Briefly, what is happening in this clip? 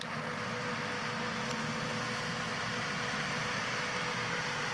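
John Deere 8000R tractors pulling Amadas peanut combines, diesel engines and combine machinery running as a steady drone with a faint hum.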